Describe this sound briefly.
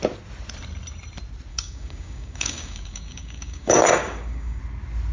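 A homemade steel brake-piston spreader tool (flat iron bar on a threaded rod with nuts) clanking on a plywood workbench as it is handled and set down.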